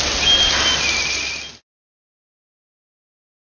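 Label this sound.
watering can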